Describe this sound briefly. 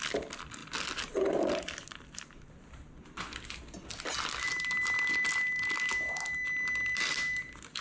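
Plastic film wrapper of a pack of crab stuffing crinkling and tearing as it is peeled and squeezed out by hand over a stainless steel bowl.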